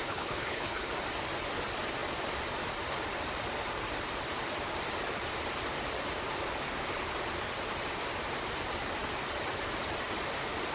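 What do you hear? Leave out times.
Steady, even background hiss with no rhythm or pitch, and a few faint ticks.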